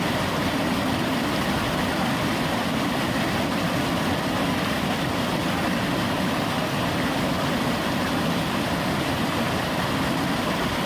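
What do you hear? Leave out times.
Fast-flowing Teesta river water rushing in a steady, unbroken wash around people wading through the current.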